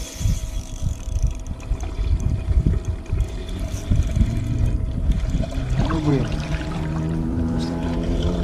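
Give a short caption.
Water lapping against a kayak hull and wind rumbling on the microphone, under a steady low hum.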